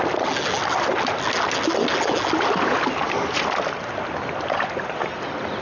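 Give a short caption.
Shallow stream water sloshing and trickling, with scattered splashes, clicks and knocks, while a hooked trout is played on the fly line.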